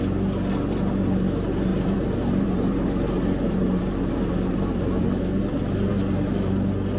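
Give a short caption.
Cub Cadet zero-turn riding mower's engine running at a steady speed while mowing tall pasture grass, with an even, unchanging pitch.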